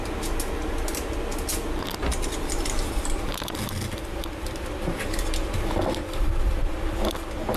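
Scattered light clicks and crinkles of hands at work on cookie dough and a foil-lined baking pan, over a low steady hum, with louder knocks about six and seven and a half seconds in.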